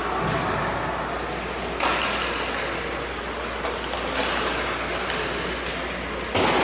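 Sharp cracks of ice hockey pucks being shot: one about two seconds in and a louder one near the end that rings on in the rink, with a fainter knock between, over a steady arena hiss.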